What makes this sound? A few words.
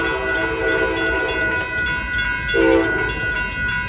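train horn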